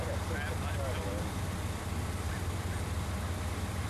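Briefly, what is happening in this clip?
Steady low outdoor rumble with faint distant voices and a few soft thuds, as two horses are walked on a dirt track.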